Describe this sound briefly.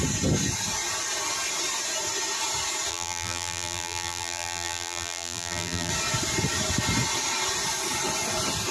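Steam tank locomotive No. 7109 standing in steam, with a steady hiss of escaping steam.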